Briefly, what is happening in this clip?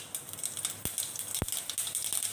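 Mustard seeds popping and spattering in hot groundnut oil in a kadai, with a steel ladle stirring.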